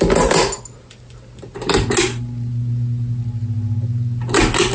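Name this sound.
ceiling fan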